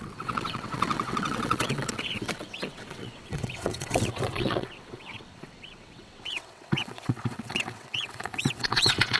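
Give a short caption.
Newly hatched common goldeneye ducklings peeping: many short, high cheeps, one after another.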